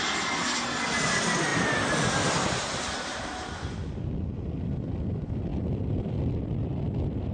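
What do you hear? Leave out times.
Airbus A320-211's CFM56 turbofan engines passing low overhead on final approach.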